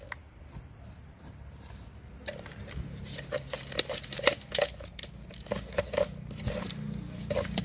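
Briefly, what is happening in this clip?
A charcoal powder mixture being stirred and kneaded in a plastic jar, giving a run of quick clicks and scrapes against the plastic.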